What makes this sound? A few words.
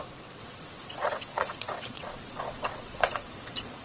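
button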